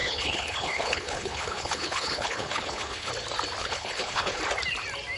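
Water splashing and sloshing in a plastic basin as a hand vigorously scrubs a small toy under the surface, a busy irregular patter of splashes that eases off near the end.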